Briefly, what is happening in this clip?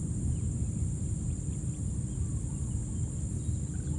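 Field ambience: a steady high-pitched insect trill over a low rumble, with a few faint chirps.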